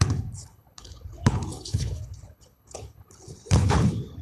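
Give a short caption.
Basketball bouncing on a concrete court.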